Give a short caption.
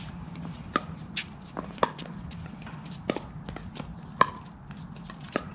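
Pickleball paddles striking a hard plastic ball in a rally: sharp pocks.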